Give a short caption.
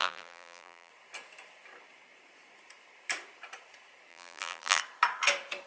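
Sharp metal-on-metal clicks and knocks in quick clusters from a combination drawbar wrench with a spring-loaded hammer as it is worked by hand, the hammer weight snapping against the shaft. Some knocks ring briefly.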